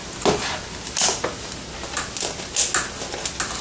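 Kitchen scissors cutting through a baked pizza: a string of short, sharp snips at irregular spacing, the loudest about a second in.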